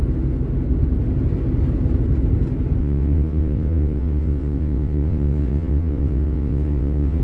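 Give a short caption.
Heavy truck's diesel engine and road noise heard from inside the cab while driving at steady speed: a continuous low drone.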